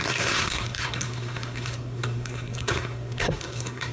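Small clicks and rustling of MRE packaging and utensils being handled, with one dull knock about three and a half seconds in, over a steady low hum.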